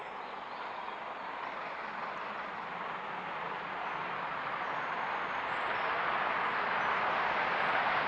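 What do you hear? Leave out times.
Two GWR 4-6-0 steam locomotives, Hall-class 4965 Rood Ashton Hall and Castle-class 5043 Earl of Mount Edgcumbe, working a train toward the listener.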